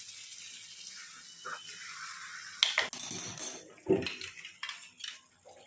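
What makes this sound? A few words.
pouring water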